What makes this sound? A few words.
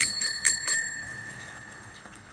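bicycle bell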